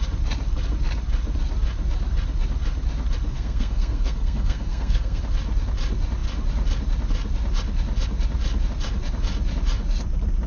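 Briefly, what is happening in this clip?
A.D. Baker 21-75 steam traction engine running.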